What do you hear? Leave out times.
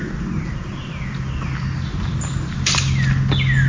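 A bird calling over and over, each call a short note sliding downward, over a steady low hum. A few sharp clicks break in.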